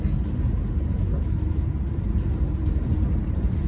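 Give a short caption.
MBTA subway train running, heard from inside the driver's cab as a steady low rumble with a faint steady whine over it.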